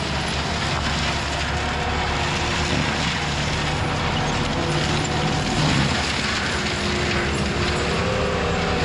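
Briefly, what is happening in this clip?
A heavy equipment engine running steadily, working under load, its pitch drifting up and down.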